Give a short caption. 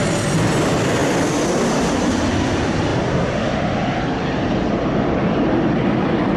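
Boeing 737 twin-jet airliner passing low on final approach, its engine whine sliding down in pitch as it goes by. Afterwards a steadier, somewhat quieter engine noise carries on as it lands and rolls along the runway.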